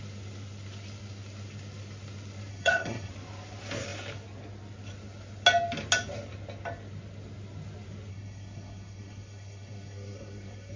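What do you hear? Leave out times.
Scattered knocks and clinks of kitchen utensils against an aluminium cooking pot of meat and onions.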